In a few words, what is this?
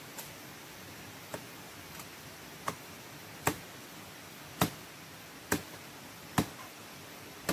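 machete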